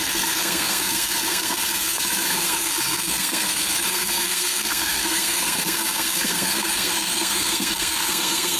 Made this with my bathroom water faucet.
drip, bath, bathroom, water, faucet, drain, sink